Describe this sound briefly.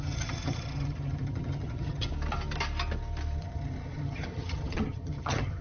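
Tools being handled in a car boot: scattered knocks and clatter over a low steady rumble.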